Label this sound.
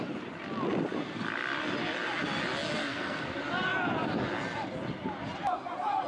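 football players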